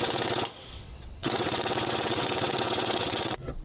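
Pneumatic impact wrench hammering on the pinion nut of a Subaru R180 rear differential, tightening it to set pinion bearing preload. It runs in two bursts: a short one near the start and a longer one of about two seconds from about one and a half seconds in.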